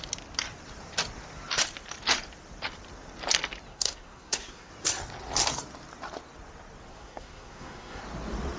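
Walking footsteps crunching on loose stones, about two steps a second, stopping about two-thirds of the way through. A low rushing noise swells near the end.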